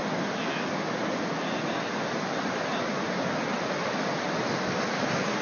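Fast-moving floodwater rushing through a flooded street, heard as a steady, even rush of water.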